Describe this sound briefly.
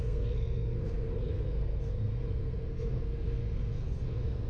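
Cabin noise inside a Citroën C6 2.7 V6 HDi diesel cruising at autobahn speed: a steady, heavy low rumble of road, tyre and wind noise, with a constant mid-pitched hum running through it.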